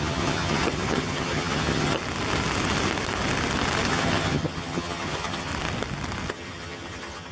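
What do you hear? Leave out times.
Steady rain falling, with many close raindrop ticks over a low rumble.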